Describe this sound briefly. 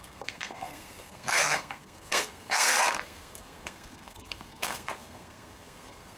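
Cordless drill with a socket extension spinning in several short bursts to back out the bolts on an OMC Cobra sterndrive lower unit.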